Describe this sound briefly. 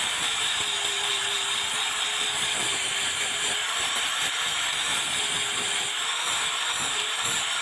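Electric angle grinder with a sanding disc running steadily while it sands down a wooden handle. Its motor whine drops in pitch several times as the disc is pressed into the wood.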